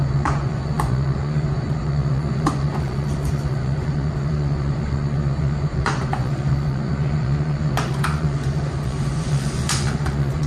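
Scattered sharp clicks and ticks, about eight in all, as a plastic wrapping tool presses and tucks vinyl wrap film into the edges of a console trim piece, over a steady low hum.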